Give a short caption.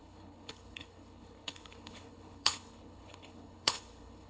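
Scattered keystrokes on a computer keyboard.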